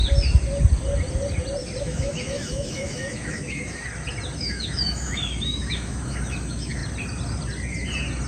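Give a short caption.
Birds calling outdoors: many short high chirps and whistles overlapping throughout.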